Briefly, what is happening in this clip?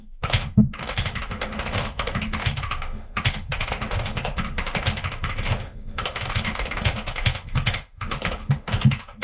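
Fast, continuous typing on a custom mechanical keyboard: a YMDK Wings Alice-layout board with Akko Jelly Black linear switches and Akko Neon keycaps. It makes a rapid, unbroken clatter of keystrokes.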